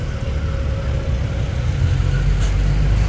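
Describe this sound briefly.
Airbus A320neo's jet engines running as the airliner rolls along the runway after landing: a steady whine over a heavy low rumble.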